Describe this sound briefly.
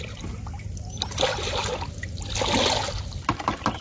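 Water trickling and dripping from plastic-bottle shrimp traps lifted out of a river.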